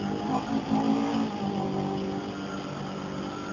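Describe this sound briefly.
Alfa Romeo Giulia Super's freshly rebuilt racing twin-cam four-cylinder engine, heard from inside the cabin, revving up and dropping back again and again, with short dips in level where the throttle is lifted or a gear is changed.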